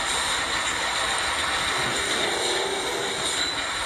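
Steady, loud machinery noise of a hot-forging press and shop running, an even rushing din with faint steady high tones and no distinct hammer blows.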